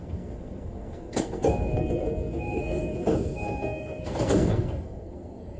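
Sliding passenger doors of an E233 series commuter train closing at a station stop. A short repeated chime sounds for a couple of seconds, and the doors shut with a loud thud about four and a half seconds in, over the low hum of the stopped car.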